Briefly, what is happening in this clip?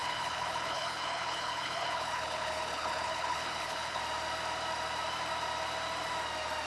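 2006 Honda Gold Wing's 1.8-litre flat-six engine started on the electric starter, catching at once.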